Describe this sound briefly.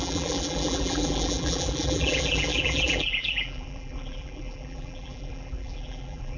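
Steady low wind rumble outdoors.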